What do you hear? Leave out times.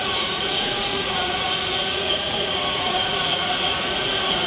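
Steady drone of machinery in a large factory hall, with several whining tones held over a continuous rushing noise.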